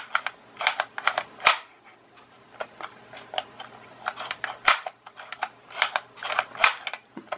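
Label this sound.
remote control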